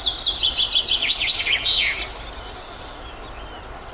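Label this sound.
bird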